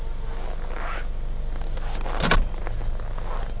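Powered tailgate of a 2016 Audi Q3 closing on its motor after a one-touch press of the close button. It shuts with a single thump about two and a half seconds in.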